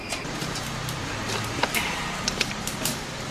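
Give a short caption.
Kitchen utensil knocks and clinks from a cleaver, a wooden chopping board and steel bowls.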